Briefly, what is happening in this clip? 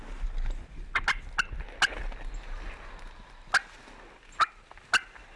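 Loud, close turkey yelping and cutting.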